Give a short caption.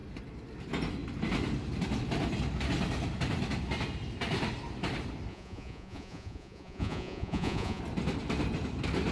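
Freight train rolling slowly through a double diamond crossing, its steel wheels clattering and banging over the diamond's rail gaps.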